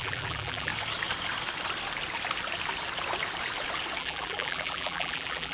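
River water trickling and lapping in the shallows, with small light splashes of water around hands holding a salmon for release.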